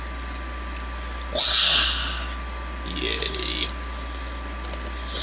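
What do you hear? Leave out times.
Cardboard advent calendar box being handled while its numbered door is pressed and opened.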